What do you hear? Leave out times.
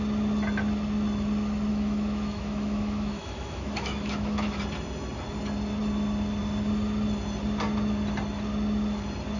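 An engine or motor running steadily at one constant pitch. It dips briefly a few times, with a few faint clicks or knocks in the later part.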